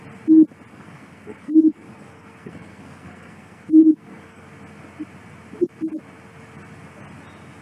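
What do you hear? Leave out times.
Several short hummed 'hmm'-like vocal sounds at irregular intervals, such as brief replies during a phone call. A faint steady hum lies underneath.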